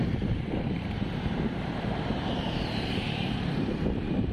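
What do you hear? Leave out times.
Riding a motorcycle in traffic: a steady drone of engine, tyre and wind noise on the rider's microphone.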